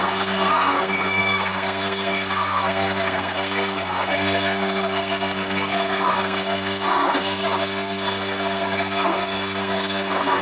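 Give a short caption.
Home-made wood lathe's electric motor running at a steady hum while a chisel cuts a spinning wooden fishing-lure blank.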